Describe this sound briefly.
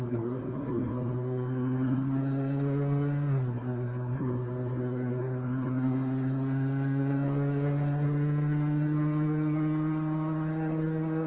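Rally car engine heard from inside the cabin, revving up and down through gear changes.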